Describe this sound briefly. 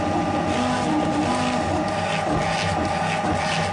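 Pellet-extruder 3D printer built on a Prusa MK4 frame printing a first layer: its stepper motors whine steadily, with lower motor tones shifting in pitch as the print head changes direction.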